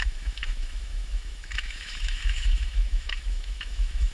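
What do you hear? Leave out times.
Wind rumble on the camera microphone.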